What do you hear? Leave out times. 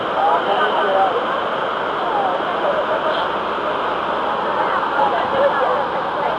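Niagara Falls: a steady roar of water plunging onto rocks and churning white water at its base, heard up close through the spray. Short shouts and calls from people come through it now and then.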